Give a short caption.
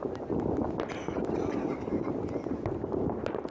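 New Year's Eve fireworks and firecrackers going off all over a city at once: irregular sharp bangs and pops over a steady din of more distant blasts.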